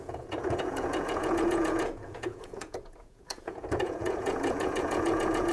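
Electric domestic sewing machine stitching patchwork pieces: it runs for about two seconds, stops, then starts again about four seconds in and runs steadily, with rapid even needle strokes over the motor hum.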